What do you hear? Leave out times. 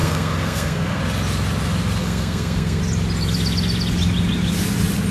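Outdoor background: a steady low hum.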